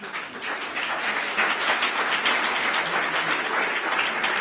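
Audience applauding, starting all at once and holding at a steady level.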